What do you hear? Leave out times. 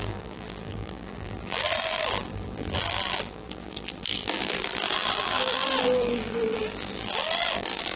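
Cordless drill/driver run in several short bursts, its motor whining up in pitch and winding back down each time, as it drives a large screw into old stripped plastic hinge dowels to pull them out of a cabinet door. A few sharp clicks and knocks fall between the bursts.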